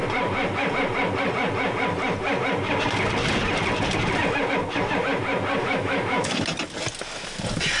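Ford 7.3 IDI diesel engine cranking on its starter for about seven seconds after a shot of ether in bitter cold, without catching, then stopping. The owner puts the hard start down to weak batteries and fuel that has probably gelled.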